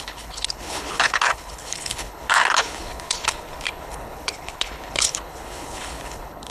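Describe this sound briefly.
Plastic trail camera being handled: the case and battery tray clicking and AA batteries rattling as the drained batteries are swapped for new ones. Irregular sharp clicks and short scraping rattles.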